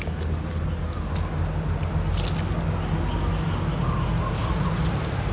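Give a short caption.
Young puppies giving faint, short whimpers over a steady low rumble.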